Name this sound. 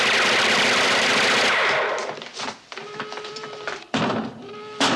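gunfire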